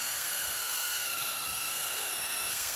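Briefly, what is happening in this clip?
A DeWalt electric buffer with a wool pad, polishing compound into car paint. It starts suddenly and runs as a high, steady whine.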